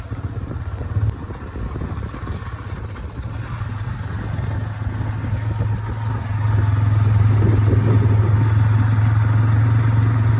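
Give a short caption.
Motorcycle ridden along a dirt track: engine running under a low rumble of wind on the microphone.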